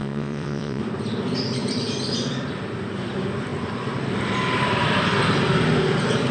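Steady low background rumble, with faint high chirps about two seconds in; the rumble grows louder over the last couple of seconds.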